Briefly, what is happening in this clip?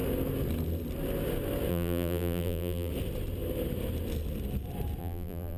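BMW 1 Series M Coupe's twin-turbocharged 3.0-litre inline-six, heard from inside the cabin, pulling hard under load on a fast lap. Its note rises and falls with speed through the corners.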